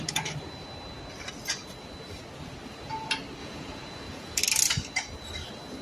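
Bi-hexagon socket and long extension clinking against the cylinder head bolts as they are moved and fitted from bolt to bolt: scattered light metallic clicks and knocks, with a short rattle about four seconds in.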